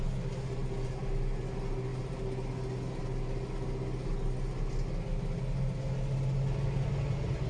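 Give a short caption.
Zetor Proxima GP 110 tractor's four-cylinder diesel engine running steadily under load, heard from the cab, pulling a Pronar trailer on a climb.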